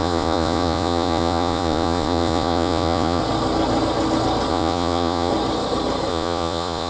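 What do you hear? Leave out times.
Milling machine running.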